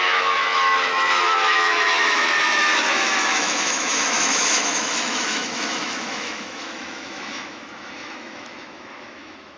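Twin turbofan engines of an Airbus A320-family airliner at takeoff thrust as it climbs out overhead. The engine whine slides down in pitch as the jet passes, then a broad jet rush slowly fades as it climbs away.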